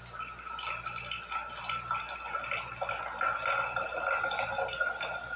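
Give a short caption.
Hot water poured from a pan through a cloth coffee filter, the coffee trickling into a thermos with a steady filling tone.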